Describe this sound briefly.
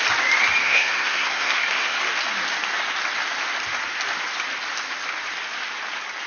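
Theatre audience applauding a curtain call.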